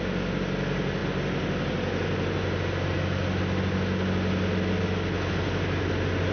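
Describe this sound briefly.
Compact excavator's diesel engine idling steadily, its low note shifting slightly now and then.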